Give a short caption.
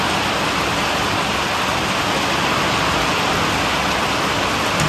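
Hammering.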